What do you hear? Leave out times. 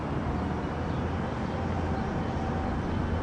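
Steady city street traffic ambience.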